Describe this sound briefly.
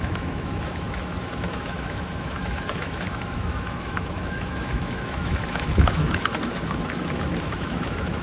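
Thunderstorm: steady rain with two loud rolls of thunder.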